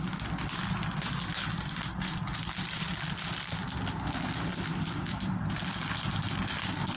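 Plastic packets of diamond-painting drills crinkling and crackling as they are handled, an irregular run of small crackles.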